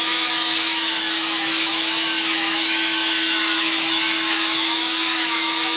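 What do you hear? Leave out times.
Oscillating cast saw with a vacuum hose running and cutting through a fiberglass arm cast: a steady motor hum with a whine above it that dips and recovers in pitch as the blade is pressed into the cast.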